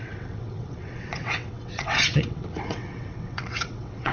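A metal utensil clinking and tapping against a dish and a frying pan as margarine is scooped into the pan: a handful of separate light knocks, the sharpest near the end.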